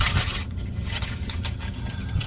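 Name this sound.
tool handling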